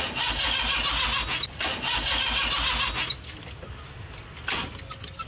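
Old car's starter motor cranking the engine in two bursts of about a second and a half each, with a short break between and an even chugging pulse under the starter noise. The engine does not catch: a hard cold start. A few faint clicks follow.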